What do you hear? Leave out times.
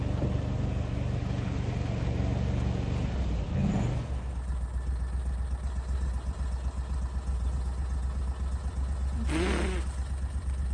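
A small vehicle engine running steadily as a constant low hum.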